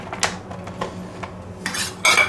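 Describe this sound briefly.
A metal spoon clinking and scraping against a small stainless steel bowl while scooping out a thick paprika marinade. The clinks come in three quick runs.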